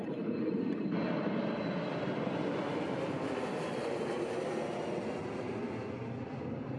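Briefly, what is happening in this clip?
Jet airliner passing by.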